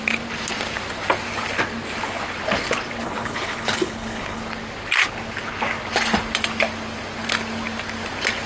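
Camera shutter clicks and small knocks, scattered and irregular, with one louder short rasp about halfway through, over a faint steady hum.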